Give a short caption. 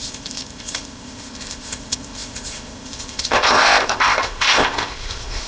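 Scattered knocks and metallic clinks of tools being handled on a steel-topped workbench.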